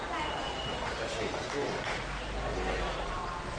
Soundscapes > Urban
AMB Calella, Barcelona, Spain people pass, street, birds LR
Calella, Barcelona, Spain People pass by on the street, birds singing.
Barcelona, birds, Calella, people, Spainpeople